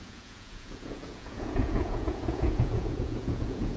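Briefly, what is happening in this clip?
Thunderstorm.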